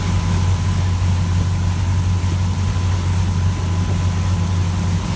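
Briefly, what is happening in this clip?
Motorboat engine running steadily while under way, a constant low drone with a faint steady whine, along with the rush of water past the hull.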